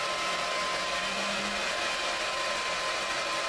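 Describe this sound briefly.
Blow dryer running steadily on a dog's wet coat after a bath: a constant rush of air with a thin, steady high whine.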